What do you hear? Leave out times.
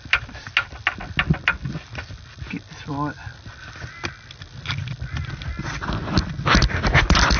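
Close-up handling noise.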